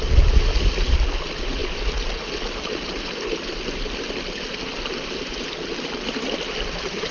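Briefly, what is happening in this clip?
Small moorland stream trickling and gurgling over rocks, with a water bottle held under the surface to fill.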